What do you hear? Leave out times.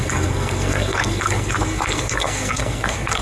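A puppy eating from a stainless steel bowl.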